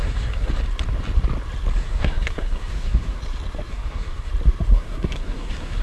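Low wind rumble on a GoPro inside its waterproof case, over the rush of a flowing creek. Scattered sharp clicks come from a fishing angler's pincers bouncing against the camera case.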